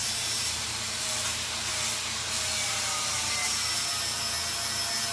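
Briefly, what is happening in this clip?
Continuous scraping and rubbing, with faint wavering squeaks, broken by two sharp clicks.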